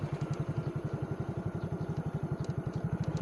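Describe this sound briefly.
Small motorcycle engine running while riding, its note easing off and picking up again with the throttle.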